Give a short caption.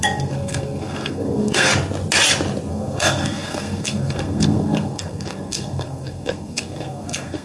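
Metal spoon clinking and scraping against the plate while scooping up chatpate.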